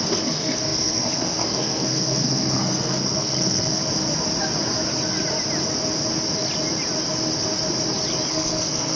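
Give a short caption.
Steady, high-pitched drone of an insect chorus, with faint short chirps over it.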